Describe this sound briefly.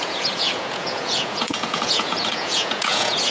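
Camp cooking sounds: scattered clicks and scrapes of a utensil in a plastic bowl.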